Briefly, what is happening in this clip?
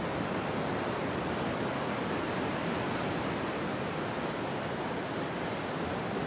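Ocean surf breaking on a beach: a steady wash of waves and foam with no single crash standing out.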